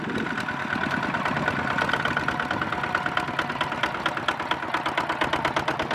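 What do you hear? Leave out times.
Kubota RT155 power tillers' single-cylinder diesel engines running under load as they haul loaded trailers, a rapid, even beat of firing strokes that holds steady throughout.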